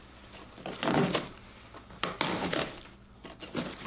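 Paper wrapping being unwrapped by hand, crinkling and rustling in a few short bursts with small clicks between.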